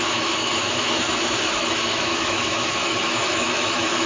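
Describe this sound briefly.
Steady machine whir with several constant tones in it, running evenly without a break.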